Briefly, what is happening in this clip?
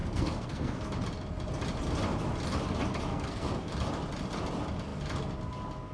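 Tram running on its rails.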